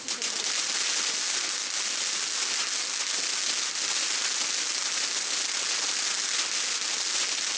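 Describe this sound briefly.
Ground fountain firework hissing as it sprays sparks.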